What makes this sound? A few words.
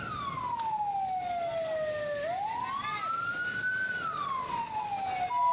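siren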